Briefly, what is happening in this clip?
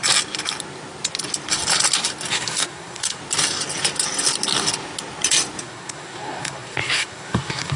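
Aluminium foil crinkling and crackling in the fingers in irregular spells, with sharp clicks of small side cutters snipping through the foil.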